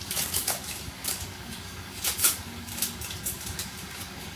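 Paper butter wrapper crinkling in short, crisp rustles as a stick of butter is peeled open by hand.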